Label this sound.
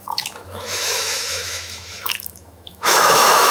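eating soup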